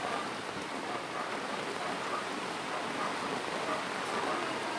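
Heavy typhoon rain and floodwater making a steady, loud rushing noise.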